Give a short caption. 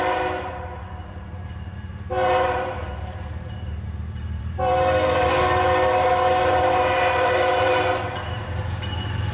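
Air horn of a BNSF ES44C4 diesel locomotive blowing for a grade crossing: six long and short blasts.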